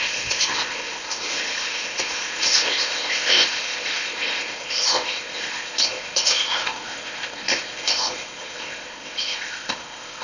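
Metal spatula stirring mutton liver in thick, sizzling gravy in a metal kadai, knocking and scraping against the pan at irregular moments; the loudest knock comes about three and a half seconds in.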